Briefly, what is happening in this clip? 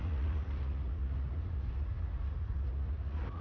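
Staged earthquake special effects in a mock subway station set.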